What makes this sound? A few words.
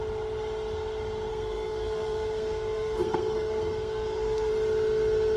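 incubator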